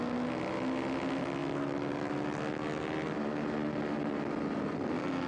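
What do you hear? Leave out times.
Bajaj Pulsar NS160's single-cylinder engine running through a very loud aftermarket exhaust.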